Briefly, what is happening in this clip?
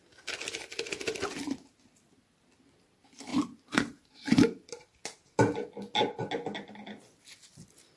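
Glitter slime being pulled from a plastic jar and squeezed and stretched by hand: irregular short sticky clicks and squelches.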